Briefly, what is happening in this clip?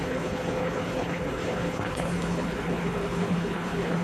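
Steady hum of an LIRR M7 electric railcar heard inside its small restroom.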